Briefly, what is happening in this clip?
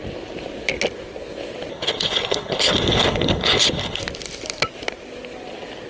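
Close rustling and crinkling of ski-jacket fabric and powder snow brushing against a goggle-mounted camera, with a few sharp knocks on the camera.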